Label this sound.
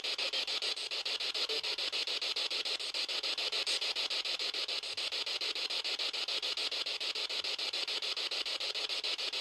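static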